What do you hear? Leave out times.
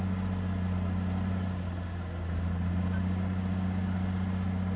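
Heavy construction machine's diesel engine running steadily at an even speed, with a deep low hum.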